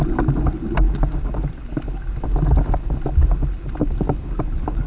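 Underwater sound picked up by a camera in its housing during snorkeling over a reef: a steady, muffled low rumble of water with many scattered clicks and pops, one sharper click about half a second in.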